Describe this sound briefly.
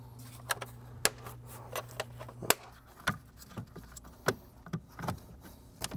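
Plastic air filter housing cover being fitted onto the air box: a run of irregular sharp clicks and knocks as it is seated and fastened.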